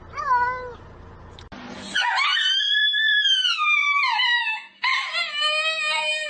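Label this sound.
dog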